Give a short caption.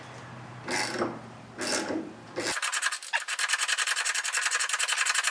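Hand work on the mower's drive shaft: a few short metal scrapes.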